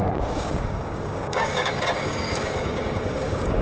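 Steady low engine rumble, with a sharp click about half a second in and light clicking and rattling in the middle, as jumper clamps are worked onto the scooter's battery after it failed to start.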